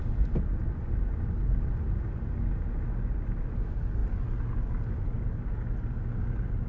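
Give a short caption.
Steady low rumble of a car's engine and tyres on tarmac, heard from inside the cabin while driving along an open road.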